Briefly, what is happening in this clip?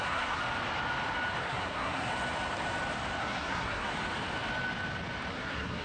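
Boeing 747-400's four Rolls-Royce RB211 jet engines at takeoff power.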